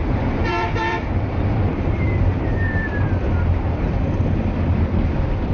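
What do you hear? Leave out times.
Eicher 20.15 bus heard from inside the cabin behind the driver, running steadily with a low engine drone and road noise.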